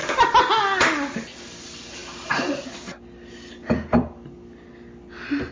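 A man laughing hard and loudly over water running from a faucet; the running water cuts off suddenly about three seconds in, followed by a couple of short knocks.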